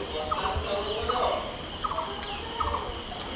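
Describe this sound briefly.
Insects shrilling steadily in a high continuous trill.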